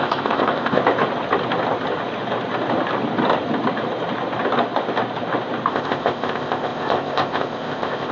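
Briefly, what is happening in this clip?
Rain falling steadily, a dense patter of drops ticking in quick succession.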